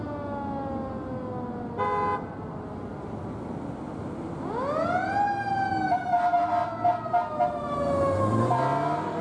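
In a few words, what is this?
fire engine siren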